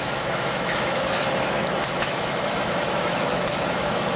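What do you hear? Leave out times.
Steady, even hiss with a few faint scattered clicks, and no distinct event standing out.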